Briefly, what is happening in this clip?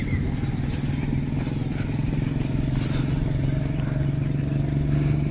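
A motor vehicle's engine running at a steady pitch.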